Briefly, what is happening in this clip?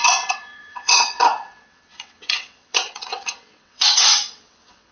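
Pliers and loose metal parts clinking and clanking against a Makita sliding miter saw's blade, arbor bolt and guard as the blade is worked loose by hand without its proper wrench. The clicks are irregular.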